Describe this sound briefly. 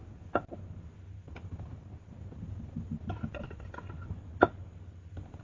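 Metal spoon tapping and scraping against small fluted aluminium tart moulds as thick orange custard is spooned into them.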